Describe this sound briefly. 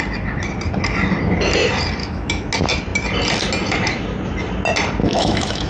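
Ceramic mugs clinking and knocking on a wooden table as they are handled.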